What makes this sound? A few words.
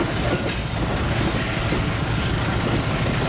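freight train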